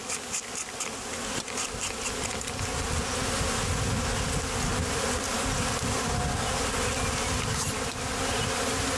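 A swarm of honeybees buzzing loudly and steadily as they are shaken out of their wooden swarm box and crowd around a hive entrance. A few light clicks and knocks come in the first second or two.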